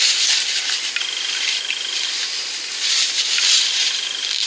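Soft rustling of a paper tissue being rubbed over the lips to wipe off lipstick, with a few faint clicks.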